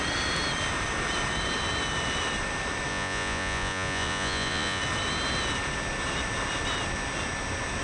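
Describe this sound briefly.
Multiplex FunCub radio-controlled model plane heard from a camera on board: the electric motor and propeller whine over a steady rush of air.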